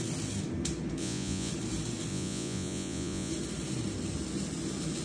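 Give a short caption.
Arc welding on the car's exhaust pipe.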